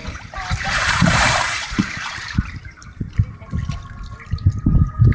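Pool water splashing and sloshing as a child rolls an inflatable water-walking ball across it, with a loud rush of splashing about half a second in. Through the second half come low, irregular thumps.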